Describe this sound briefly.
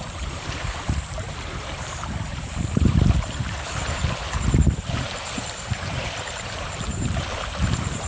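Wind buffeting the microphone in irregular gusts, over a steady hiss of small waves lapping on a stony shore.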